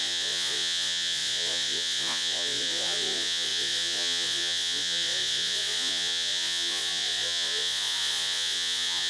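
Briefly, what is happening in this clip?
Steady, high-pitched insect chorus droning without a break, with faint short wavering calls underneath.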